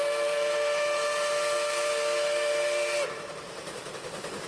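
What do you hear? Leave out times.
Steam whistles of Shay geared steam locomotives working a triple-header.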